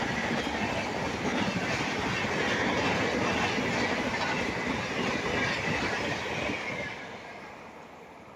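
Express passenger train rushing past at speed, its coach wheels clacking rhythmically over the rail joints. The noise fades away about six and a half seconds in as the last coach passes and draws off down the line.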